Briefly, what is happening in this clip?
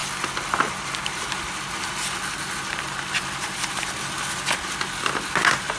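Scattered clicks and taps from a 12V cordless mini chainsaw being handled.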